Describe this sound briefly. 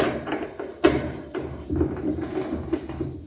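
Screwdriver and hands working on a washer's sheet-metal panel brackets: irregular sharp clicks and clunks with rustling and scraping between.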